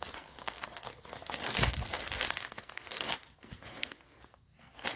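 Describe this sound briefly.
Clear plastic parts bag and packing paper crinkling and rustling as they are handled during an unboxing. It starts as sparse light clicks and handling noises.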